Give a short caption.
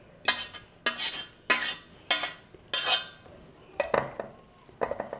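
A metal spoon scraping and knocking against the inside of a stainless-steel saucepan as the sauce is scooped out.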